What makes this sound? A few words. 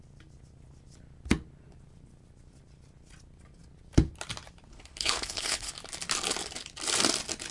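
cough, wrapper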